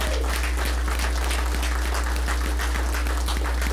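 Congregation applauding, dense hand clapping throughout, over a steady low electrical hum.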